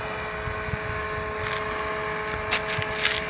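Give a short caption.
Small motor and propeller of a radio-controlled model paraglider (paramotor) buzzing steadily as it flies overhead.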